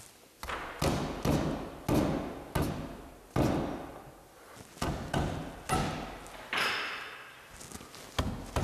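A hand striking a wooden 4x4 handrail about ten times in uneven succession, knocking the rail and post into line against a level, each knock ringing briefly. Just before the end a cordless drill-driver starts with a rising whine.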